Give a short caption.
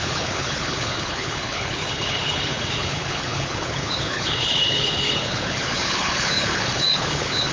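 Dense city street traffic of motor scooters and cars passing, a steady wash of small engines and road noise. Horns toot briefly now and then.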